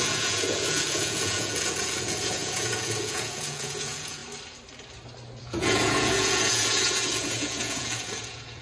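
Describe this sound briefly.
Two 1989 Kohler Dexter urinals flushing one after the other. Each flush starts suddenly with a loud rush of water that tapers away.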